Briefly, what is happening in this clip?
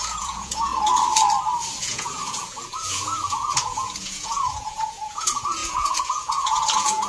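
Many caged zebra doves (perkutut) cooing at once, their rolling, repeated phrases overlapping without a break, with many short sharp ticks above them.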